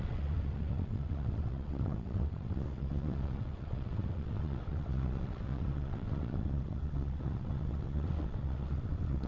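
Wind buffeting the microphone of a camera on a moving car, a steady low rumble with the car's road noise underneath.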